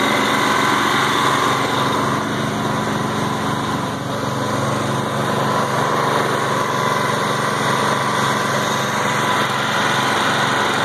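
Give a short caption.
Small engine of a homemade water-well drilling rig running steadily, powering the rig's hydraulics while it drills.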